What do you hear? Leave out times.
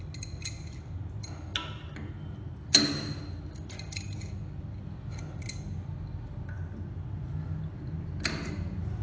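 A metal wrench clicking and clinking against the chrome angle stop valve and supply-hose fittings under a washbasin as they are worked. The clinks come irregularly.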